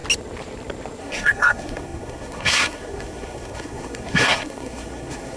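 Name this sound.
dog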